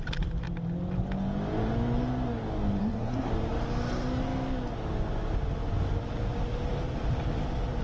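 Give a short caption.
A car's engine heard from inside the cabin while lapping a race track, with heavy wind and road noise.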